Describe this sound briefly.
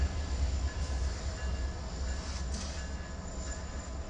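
A train passing.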